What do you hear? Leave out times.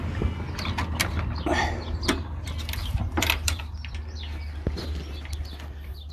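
Handling noise from a phone microphone rubbing and knocking against a sweater as it is carried: a steady low rumble with many scattered clicks and knocks.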